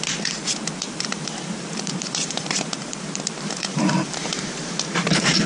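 Wood fire of long logs crackling, with frequent sharp, irregular pops. A brief low rustle, like handling noise, comes at the very start and again just before the end.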